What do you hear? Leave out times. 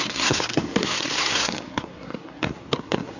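A multi-shot consumer firework cake (a 137-shot battery of assorted calibres) fires a rapid string of sharp launch thumps and bursting bangs.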